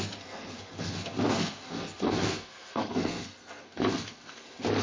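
Rhythmic scraping and rubbing, a little more than one stroke a second, as copper magnet wire is wound by hand turn after turn onto a coil resting on a countertop.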